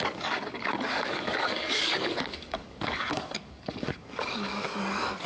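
Handling noise of a handheld phone: repeated sharp clicks, knocks and rustles as it is moved about. A breathy sniff about one and a half seconds in, as a scented candle is smelled.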